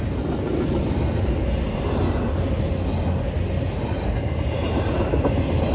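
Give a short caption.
Freight train cars rolling past close by: a steady rumble and clickety-clack of steel wheels on the rails.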